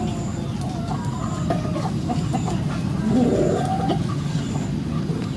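Chickens clucking in the background, with short calls scattered through the first couple of seconds and one longer call rising in pitch about three seconds in.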